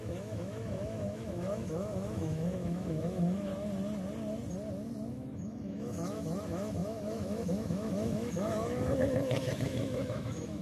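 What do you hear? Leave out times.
Jet ski engines running at high revs, the pitch wavering up and down as the craft skim and turn on the water.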